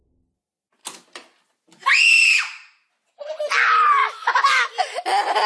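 A person screams in fright, one shrill cry about one and a half seconds in, after a couple of faint knocks. It is followed by a longer stretch of loud screaming and yelling with some laughter.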